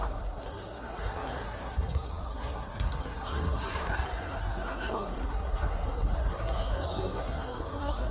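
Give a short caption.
Several women's voices talking and calling out, echoing in a large gym hall, with a basketball bouncing on the hardwood court now and then.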